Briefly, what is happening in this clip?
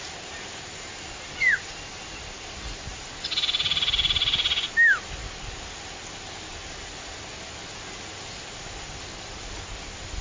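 Sirtu songbird calling.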